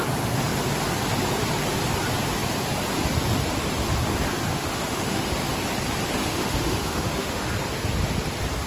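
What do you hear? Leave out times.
Man-made waterfall: water rushing over a rocky cascade in a steady hiss.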